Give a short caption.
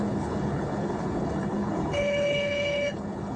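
Cab of a class 140 (E 40) electric locomotive under way: steady running noise.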